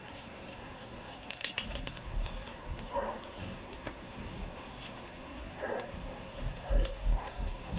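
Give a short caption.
Fingers rubbing and flipping the plastic sequins on a doll's dress, making scattered small clicks and scratchy rustles.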